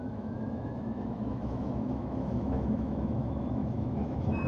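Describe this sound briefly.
Bombardier Incentro tram pulling away from a stop.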